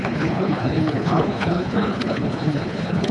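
People talking outdoors close to the microphone, their voices overlapping in lively conversation.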